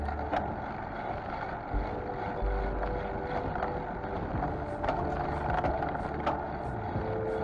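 Rushing wind on the microphone and road noise from a bicycle's front tyre rolling on asphalt, with a few sharp clicks and rattles along the way.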